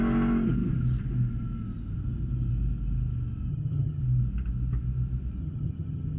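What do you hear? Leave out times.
Whipple-supercharged V8 of a Ford SVT Lightning pickup accelerating hard.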